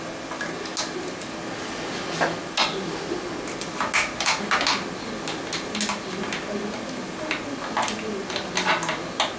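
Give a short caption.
Irregular small metallic clicks and ticks of lockpicking tools working in the keyway of a DOM IX6 KG euro cylinder clamped in a vise, coming in uneven clusters with a few sharper taps.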